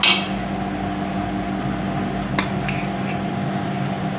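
A spoon clinks sharply once against a steel plate near the start, with a much fainter tap about two and a half seconds in, over a steady low electrical hum.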